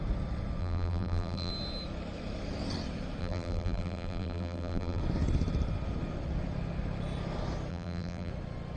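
Motorcycle engine running steadily while riding at road speed, with wind and road noise on the microphone. A short high tone sounds about one and a half seconds in.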